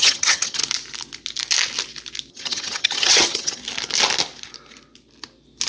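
Crinkling and tearing of a foil trading-card pack wrapper as it is opened, in a string of sharp rustles, with the cards rustling in the hands. There is a short pause about two thirds of the way through before the rustling picks up again.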